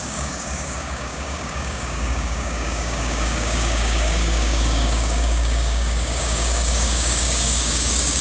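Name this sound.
truck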